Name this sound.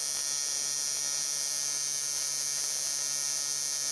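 TIG welding arc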